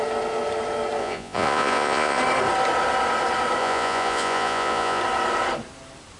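Brother Luminaire's embroidery unit whirring as its motors drive the large hoop across the machine bed while the machine scans the hooped fabric. A steady motor whine pauses briefly about a second in, returns louder with several tones, and stops suddenly about five seconds in.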